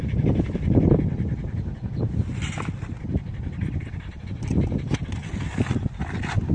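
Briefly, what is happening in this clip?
A mixing hoe working wet Quikrete concrete in a plastic mixing tub, scraping and sloshing in irregular strokes.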